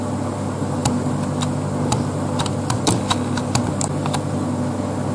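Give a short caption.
Scattered light clicks and taps as small aluminium tea-light cups are set into a metal cheese-melter tray, over a low steady hum.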